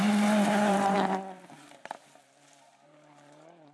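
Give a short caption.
Two rally cars pass one after the other at speed on a loose gravel road: first a Subaru Impreza, its engine rising and falling through gear changes with stones spraying.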